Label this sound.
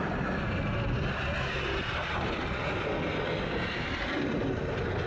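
street traffic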